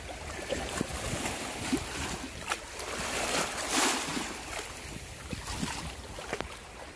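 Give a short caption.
Wind buffeting the microphone over choppy sea water lapping and sloshing.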